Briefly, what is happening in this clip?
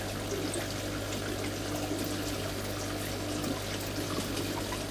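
Aquarium filter running: a steady trickle and splash of water into the tank over a constant low pump hum.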